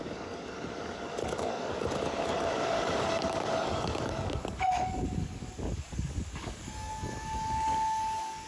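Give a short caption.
Heritage railway train approaching and passing.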